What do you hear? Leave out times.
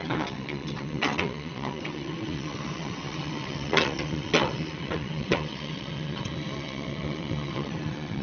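Kobelco SK200 hydraulic excavator digging a ditch.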